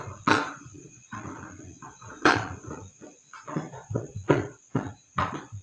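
A screwdriver working a screw to fix a plastic lamp holder onto a switchboard: an irregular string of sharp clicks and knocks with short scrapes between them.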